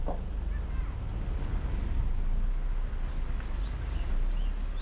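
Steady, loud low rumble throughout, without any clear voice.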